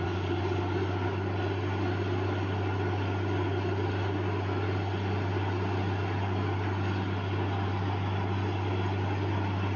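Borewell drilling rig running steadily: a deep engine drone under the steady rush of water and rock cuttings being blown out of the bore and splashing against a sack over the hole. It is a heavy water flow, struck at about 60 feet.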